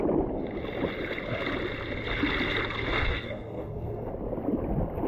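Rough sea water washing and sloshing around the waders, with wind buffeting the microphone. About a second in, a faint high whine starts and runs for about three seconds.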